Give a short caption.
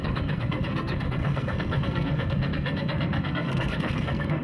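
Quarter-scale live steam train on 9-inch-gauge track running steadily: the continuous rumble and clatter of the riding cars' wheels on the rails.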